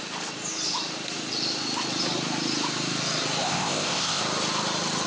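Outdoor background sound: a steady low hum that swells about one and a half seconds in, with short bird chirps repeating about once a second and a few clicks at the start.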